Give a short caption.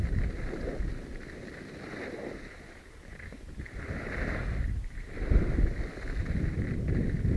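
Wind buffeting the microphone while skis scrape and hiss over the snow on a downhill run.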